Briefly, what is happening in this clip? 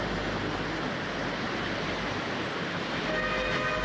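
Steady rumbling background noise.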